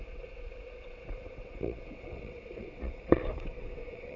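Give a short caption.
Sea water sloshing and splashing against a camera mounted low on a boat's hull, gurgling as the camera dips under the surface.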